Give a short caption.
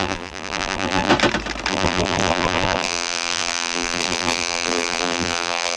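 A Citroën 2CV's small engine running at steady revs.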